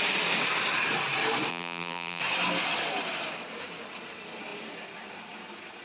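Tri-ang model railway Jinty tank locomotive running on the track with a steady whirring rumble. The sound drops sharply about half a second in, then fades away steadily as the train is slowed to come into the station.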